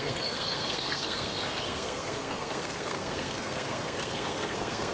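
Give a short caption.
Steady rush of a flowing stream.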